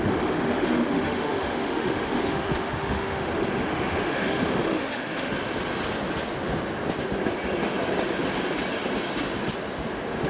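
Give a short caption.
Passenger coaches of a departing express train rolling past close by, their wheels clacking over rail joints with a steady rumble.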